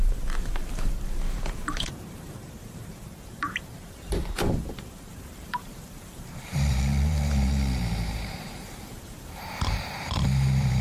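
A low rumble at first, then a few sharp clicks of a door being opened. In the second half, a man snores twice, each snore lasting one to two seconds.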